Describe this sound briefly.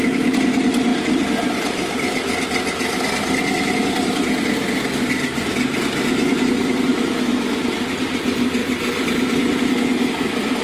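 1965 Chevy pickup truck's engine running steadily, with only small swells in loudness and no hard revs.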